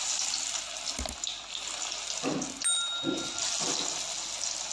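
Batter-coated potato strips deep-frying in hot oil in a kadhai, a steady sizzling hiss with fine crackles as more strips are dropped in. A click comes about a second in, and a short ringing ping comes a little before three seconds.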